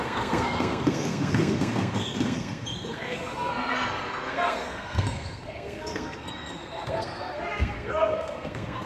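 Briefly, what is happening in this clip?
A basketball being dribbled and bounced on a hardwood gym floor during a game, with players' and spectators' shouts and calls echoing in the large gym.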